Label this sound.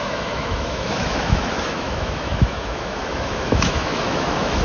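surf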